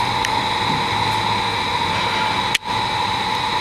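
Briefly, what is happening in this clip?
Steady hiss with a faint constant tone, broken by a few sharp isolated clicks.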